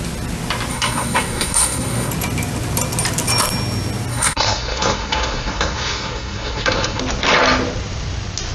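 Metal clinks and rattles of a roller chain being handled off a centrifugal clutch's sprocket, then a louder scraping clatter about seven and a half seconds in as the Max Torque centrifugal clutch is pulled off the engine's crankshaft.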